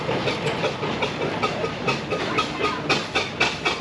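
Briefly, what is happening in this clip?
Steam traction engine moving off while towing a living van, with a steady rumble.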